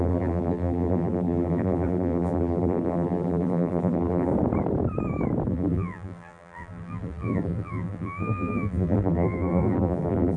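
Newborn puppies squeaking and whimpering in many short, thin whines, some bending up or down in pitch, most of them in the second half. Underneath is a loud, even rushing noise that drops away briefly about six seconds in.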